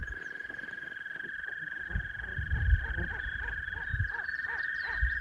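Birds calling by a river. A steady, finely pulsed high trill runs throughout, with a series of short repeated calls about twice a second from about one and a half seconds in and scattered high chirps. Low rumbles come and go.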